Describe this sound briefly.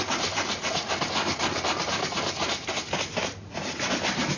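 Horsehair shoe brush stroked quickly back and forth over leather shoes, a rapid brushing hiss in long runs. It breaks off for short pauses several times.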